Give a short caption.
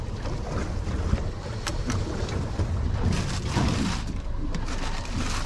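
Wind rumbling on the microphone aboard a small boat at sea, with a few sharp knocks as the icebox lid and hatch are handled and the rustle of a plastic bag of ice.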